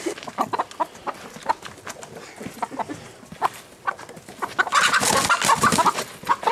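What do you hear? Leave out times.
A hen squawking in alarm as she is chased and caught, in two long bouts of rapid, repeated cries, with scuffling between the bouts.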